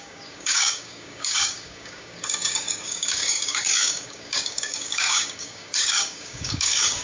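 Metal spoon stirring and scraping around a ceramic bowl of dipping sauce in short, uneven strokes, mixing it. There are a couple of dull knocks near the end.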